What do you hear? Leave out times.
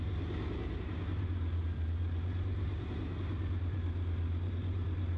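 Boat engines pushing a floating ribbon-bridge raft across water, running as a steady, loud low drone, with a faint wavering high whine over it.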